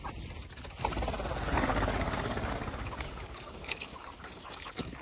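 Chukar partridges clucking, loudest in the middle, with scattered sharp clicks.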